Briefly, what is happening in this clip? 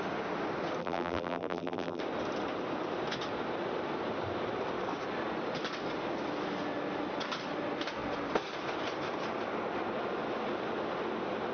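Rear-loading garbage truck running with its engine held up in speed to drive the hydraulic packer.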